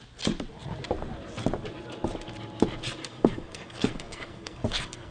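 Footsteps on a hard surface at an even walking pace, about two steps a second.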